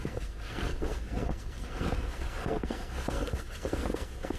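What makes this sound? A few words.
footsteps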